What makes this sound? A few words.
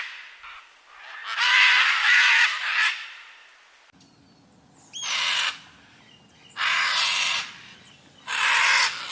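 macaw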